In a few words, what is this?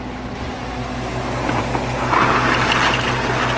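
pasta pouring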